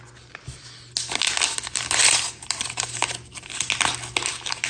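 Small crimped-edge wrapper packet being torn and pulled open by hand: irregular crinkling and tearing rustles that start about a second in.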